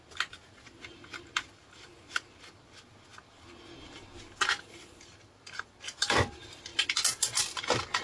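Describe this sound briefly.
Plastic wall socket being pried apart with a screwdriver: scattered sharp clicks and snaps of the plastic casing.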